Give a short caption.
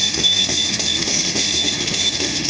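Roadworks machinery running.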